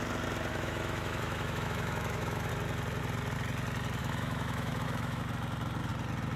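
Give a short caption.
Yanmar single-cylinder diesel engine of a two-wheel hand tractor running steadily while the tractor works through deep paddy mud.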